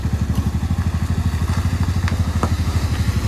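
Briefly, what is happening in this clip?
Motorcycle engine idling with a quick, even, low-pitched beat.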